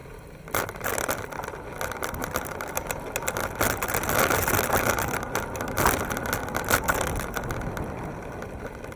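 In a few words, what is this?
bicycle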